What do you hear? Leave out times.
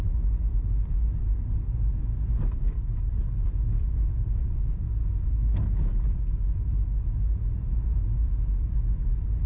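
Car driving along a dirt road: a steady low rumble of tyres and engine.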